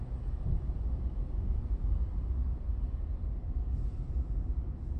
Des Plaines Ave., under the viaduct